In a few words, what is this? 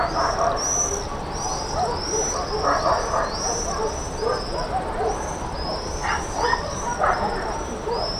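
bird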